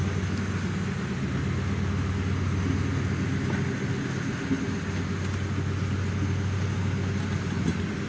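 Old PKP passenger coaches rolling slowly past at trackside, with a steady low hum and the even noise of the moving train.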